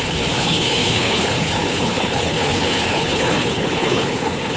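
Steady roar of road traffic, with water splashing from small plaza fountains.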